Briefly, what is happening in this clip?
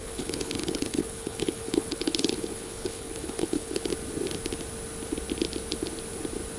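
Fingernails tapping and scratching on a beaded, rhinestone-studded feather pen: quick, irregular light clicks and rasps. A faint steady hum runs behind.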